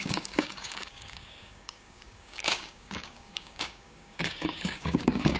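Plastic parts bags crinkling and items clicking against each other as they are handled in a cardboard box. The sound comes as irregular clicks and rustles, busiest near the end.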